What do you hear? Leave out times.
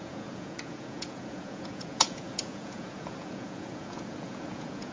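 Scattered sharp clicks, snips and taps from hand work on a car radio unit: a red-handled cutter working a small dark pad, and the radio's metal case being handled. A steady low hum runs underneath.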